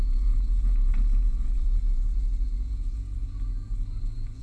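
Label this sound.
car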